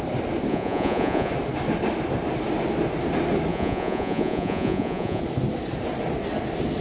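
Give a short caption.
Stockholm Metro C14 car running through a tunnel, heard from inside the passenger car: a steady rumble of wheels on rail.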